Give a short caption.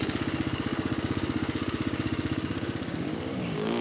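Dirt bike engine being ridden hard, its revs climbing and falling as the throttle is worked.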